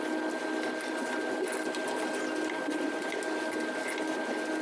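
Soft drips and light taps as water-soaked fried lentil dumplings (dahi bhalla) are squeezed out over a bowl and set down in a glass dish, over a steady faint hum.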